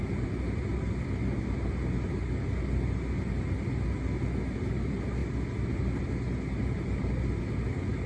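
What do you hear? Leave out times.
Hotpoint SUTCD97B6PM condenser tumble dryer running on its shirts cycle: a steady rumble and hum from the motor, fan and turning drum as the load tumbles.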